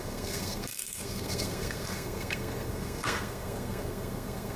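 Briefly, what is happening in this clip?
Multimeter continuity tester beeping as its probe tips scrape and tap across circuit-board contacts.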